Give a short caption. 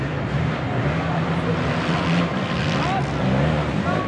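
Racing ATV engines revving hard as they climb a dirt hill.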